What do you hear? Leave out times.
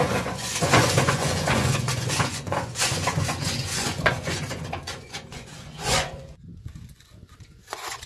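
Irregular scraping and clattering with abrupt breaks as lit charcoal is dumped into a grill's charcoal basket.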